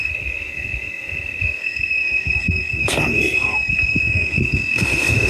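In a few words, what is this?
footsteps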